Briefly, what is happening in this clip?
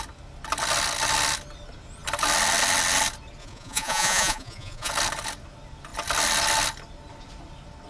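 Electric sewing machine stitching a curved seam around two layered fabric circles.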